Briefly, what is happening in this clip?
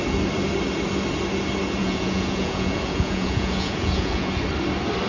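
Trains rolling through a station: a steady rumble of wheels on track with a steady electric hum.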